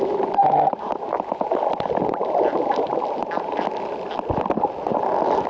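Underwater sound: a muffled rushing water noise with many sharp, scattered clicks and a short buzzy tone about half a second in.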